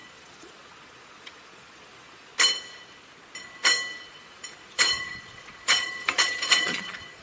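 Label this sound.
crossing bell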